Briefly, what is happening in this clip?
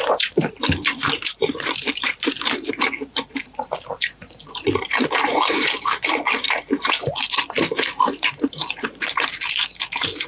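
Close-miked wet chewing and crunching of buttery boiled seafood, with crab and shrimp shells being pulled apart by hand.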